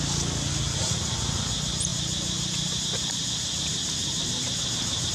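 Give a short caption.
Outdoor ambience.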